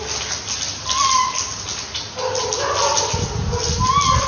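Young macaques giving short, high squeaky calls, one about a second in and another near the end, over the crinkle of plastic snack packets being handled. A low rumbling handling noise joins in the last second and a half.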